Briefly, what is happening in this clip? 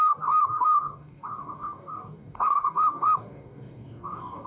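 Zebra doves (perkutut) cooing: five bursts of quick, repeated coo notes with short pauses between.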